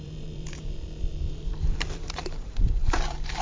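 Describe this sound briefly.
Handling noise from small ice-fishing gear: a few scattered sharp clicks and knocks.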